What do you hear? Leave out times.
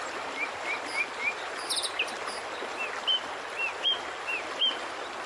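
Small songbirds chirping and trilling in scattered bursts over a steady background hiss.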